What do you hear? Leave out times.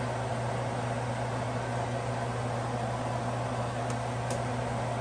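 A steady mechanical whirring hum with a low drone, unchanging throughout. A few light metallic clinks of a ladle against the stainless steel pot.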